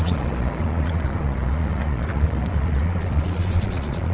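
Insects chirping, with a quick run of high-pitched chirps about three and a half seconds in, over a low steady hum.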